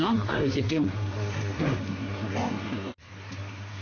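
Brief voices at first over a steady low hum; the sound breaks off sharply about three seconds in, then a quieter steady hum carries on.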